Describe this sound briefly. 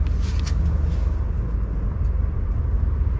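Outdoor background noise: a steady low rumble, with a few faint, short high clicks.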